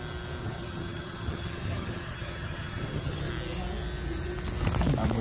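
Corded permanent-makeup shading pen buzzing steadily against the eyebrow skin during machine brow shading, with a low even hum that stops about two-thirds of the way through.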